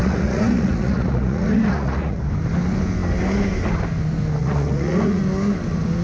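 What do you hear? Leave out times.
Polaris snowmobile engine, heard from on the sled, revving up and down over and over as it is ridden through deep powder.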